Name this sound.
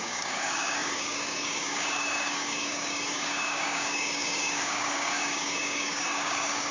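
hair dryer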